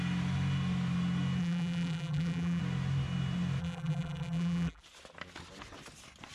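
Toyota 1JZ-GTE straight-six engine idling steadily. The sound cuts off abruptly about four and a half seconds in, leaving faint light clicks and knocks.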